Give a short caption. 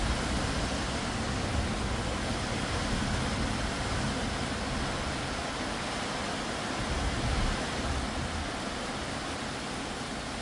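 Heavy tropical downpour with strong wind, heard from under a corrugated metal porch roof: a loud, steady rush of rain.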